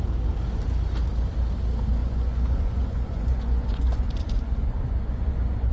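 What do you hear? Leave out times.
A car's engine and exhaust running with a steady deep rumble.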